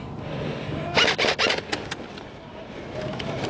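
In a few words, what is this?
airsoft gun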